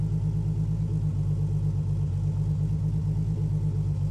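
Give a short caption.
Engine exhaust.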